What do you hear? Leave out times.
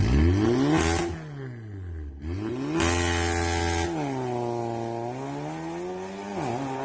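Porsche Macan 2.0T's turbocharged four-cylinder engine through a catless ARMYTRIX valved exhaust, revved in quick rises and falls in two sets of four, with sharp cracks on some of the revs.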